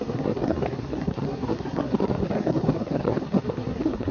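Wind rushing and buffeting over the microphone with the Harley-Davidson Electra Glide's V-twin running underneath, steady at highway cruising speed.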